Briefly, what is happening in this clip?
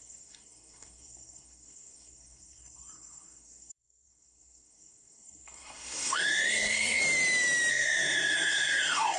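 Siren firecracker going off.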